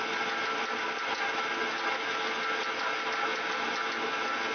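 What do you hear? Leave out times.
Commercial bakery dough mixer running steadily, its motor and hook turning in the stainless-steel bowl as flour and water are mixed into dough: an even mechanical whir with a constant hum.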